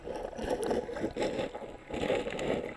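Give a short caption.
River water gurgling and sloshing around a half-submerged camera, muffled whenever it dips below the surface, with irregular splashes and clicks from a small dog paddling alongside.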